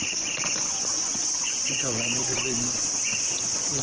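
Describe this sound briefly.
A dense insect chorus in forest: a steady, high-pitched shrill drone that runs on without a break. Faint low voices murmur now and then beneath it.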